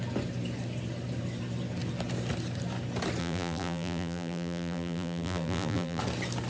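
Scattered light crinkles, rustles and taps of plastic wrap and packaged toys being handled while stuffing an Easter basket, growing busier in the second half with one sharper click near the end. A steady low hum runs underneath.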